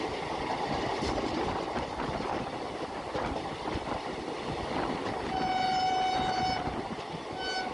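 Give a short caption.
Moving passenger train heard from its open doorway: continuous rumble and clatter of wheels on rails.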